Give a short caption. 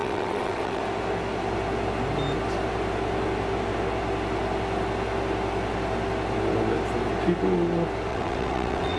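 Small window air conditioner running on high cool: a steady blowing fan and compressor noise with a constant hum.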